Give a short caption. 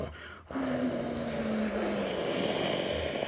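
Airbus A330 airliner on final approach passing low overhead, its jet engines swelling to a loud rush.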